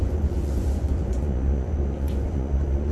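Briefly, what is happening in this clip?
Mugunghwa-ho passenger train running along the line: a steady low rumble, with a few faint high clicks scattered through it.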